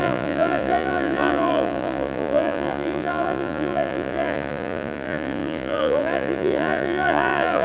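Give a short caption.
Many overlapping voices shouting and talking over a crowd's chatter, typical of coaches calling instructions to grapplers from the mat side.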